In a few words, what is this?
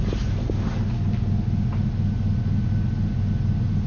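air conditioner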